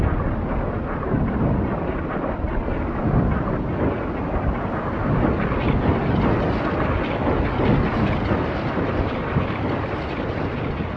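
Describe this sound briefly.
Recreated massed Civil War artillery barrage, many cannons firing over the listener: a continuous rumble of overlapping booms with no gaps between shots.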